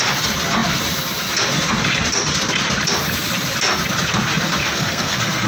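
Compressed-air paint spray gun hissing steadily as it sprays paint, with a sharp click repeating about every three quarters of a second.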